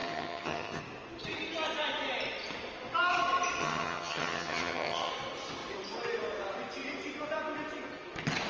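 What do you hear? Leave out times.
Futsal ball being kicked and bouncing on a sports hall court during play, with voices calling out, all echoing in the large hall.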